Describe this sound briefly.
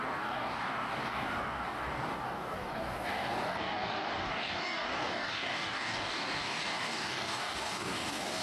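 Jet engine noise from Airbus A320-family airliners on final approach passing low overhead: a loud, steady rush with whining tones that glide in pitch.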